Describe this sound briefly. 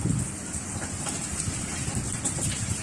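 Steady rainfall, a constant hiss sprinkled with the ticks of individual drops hitting hard surfaces.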